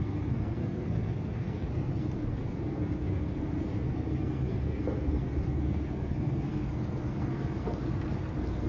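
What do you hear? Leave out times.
Battered fish deep-frying in a large karahi of hot oil: a steady bubbling sizzle, with a constant low rumble underneath.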